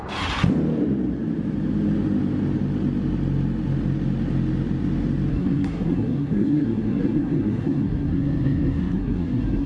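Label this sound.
motorcycle engine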